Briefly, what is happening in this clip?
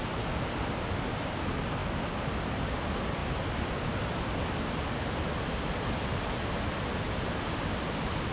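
Water rushing over a waterfall.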